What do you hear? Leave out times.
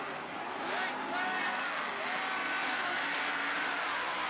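Several winged dirt-track sprint car engines racing at once, their pitch rising and falling continuously as the cars accelerate down the straights and lift through the turns.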